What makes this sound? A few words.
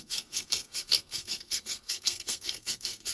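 sanding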